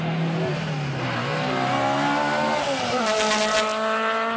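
Rally car engine accelerating hard as it approaches, its pitch climbing, falling back at a gear change about two seconds in, then climbing again. A brief hiss comes as it draws near, and the sound drops off suddenly near the end.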